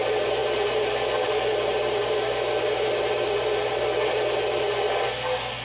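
MTH RailKing Pennsylvania Railroad M1a O-gauge model steam locomotive standing after start-up, its Proto-Sound 2 sound system and fan-driven smoke unit making a steady hiss and whir that drops quieter about five seconds in.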